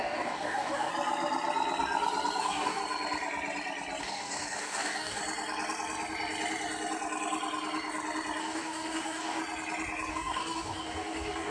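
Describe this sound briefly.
Drivetrain of a radio-controlled Hino 700 dump truck whining as it crawls through mud, with mechanical rattling.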